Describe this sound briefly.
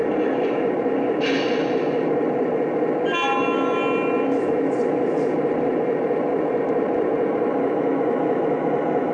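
Lionel Legacy Union Pacific E9 model diesel locomotive's onboard sound system playing a steady diesel engine idle.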